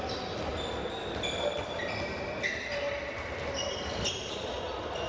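Indoor handball training: athletic shoes squeaking in short, high chirps on the court floor, a handball bouncing a few times, over echoing sports-hall noise.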